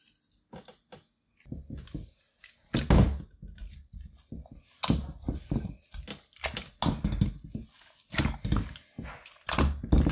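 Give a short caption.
Clear slime mixed with crushed eyeshadow being squeezed and kneaded by hand: a run of loud squishy pops and squelches.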